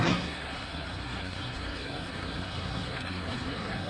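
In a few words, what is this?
car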